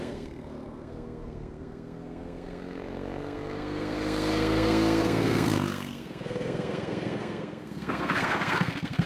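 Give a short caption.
Predator Ghost 212cc single-cylinder four-stroke kart engine. A kart comes past at speed.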